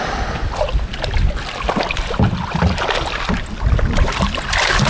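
Light scattered knocks and bumps of gear and movement in a small fishing boat, over a low steady wind rumble, with a brief louder rustle near the end.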